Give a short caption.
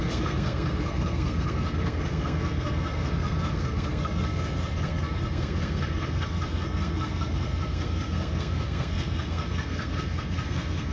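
ALCO diesel locomotive's engine working under load as it hauls a freight train, a steady deep pulsing rumble while it smokes heavily.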